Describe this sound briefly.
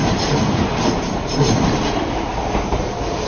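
Japanese level-crossing warning bell ringing steadily in a regular pulse.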